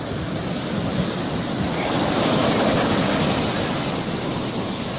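Rough ocean surf breaking and washing up a sandy beach as a steady rush of water. It swells louder about halfway through as a wave crashes in.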